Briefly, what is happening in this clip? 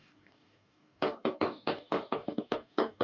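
Hard plastic miniature toy kitchen pieces being handled and set down: a few light taps.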